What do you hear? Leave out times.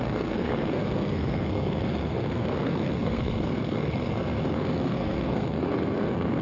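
Suzuki SV650's V-twin engine running steadily at road speed, heard under loud wind and tyre rush at a camera mounted beside the rear wheel.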